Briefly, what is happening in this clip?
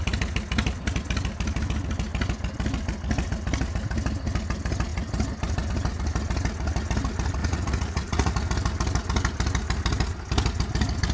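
Big Dog Ridgeback chopper's carbureted 117 cubic inch S&S V-twin running through a Supertrapp exhaust, idling steadily with a rapid, even pulse of exhaust beats.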